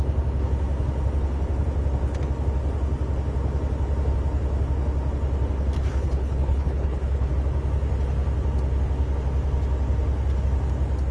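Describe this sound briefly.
Semi truck's engine and road noise heard from inside the cab.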